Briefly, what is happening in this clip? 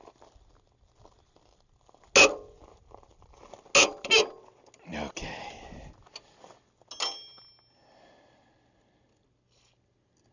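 A wrench and steel parts clanking while a rusted, seized bolt is worked loose from the reach of an old wagon running gear.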